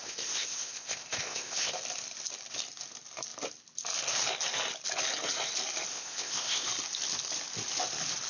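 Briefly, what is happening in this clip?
Packaging crinkling and rustling continuously with many small crackles as a mail package of molds is unpacked by hand.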